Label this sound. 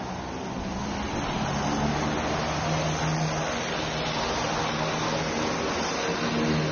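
seaplane engine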